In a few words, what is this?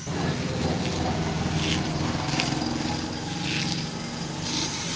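motor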